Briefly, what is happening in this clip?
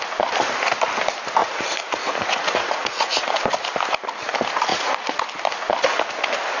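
Horses walking on a snow-dusted, stony trail: hooves clopping and knocking in an irregular run of short hits, over a steady rustle.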